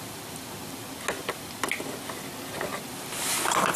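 A few faint clicks and knocks of the removed cylinder head of a Predator 212cc Hemi engine being picked up and handled, with a short cluster of clicks near the end.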